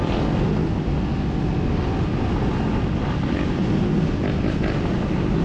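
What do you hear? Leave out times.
Dirt bike engine running as the bike is ridden along, with wind buffeting the microphone and now and then a brief louder surge.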